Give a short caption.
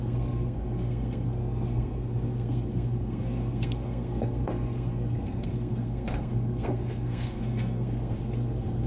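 Sliced beef warming in a skillet of beef broth on low heat: soft wet simmering over a steady low hum, with a few light clicks.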